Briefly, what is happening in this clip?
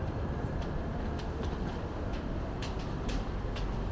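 Steady low rumble of city traffic, with a few sharp taps of footsteps on concrete stairs.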